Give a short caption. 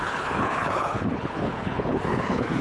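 Road traffic on a multi-lane highway mixed with a VIA Rail passenger train of stainless-steel cars rolling past on the tracks alongside.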